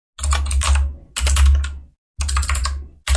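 Typing on a computer keyboard: four short runs of keystrokes with a dull thud under each, separated by silent pauses.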